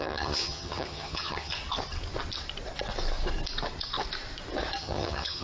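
Close-miked eating: rice noodles slurped and chewed out of spicy red broth, with many wet mouth clicks and chopsticks clinking against the bowl.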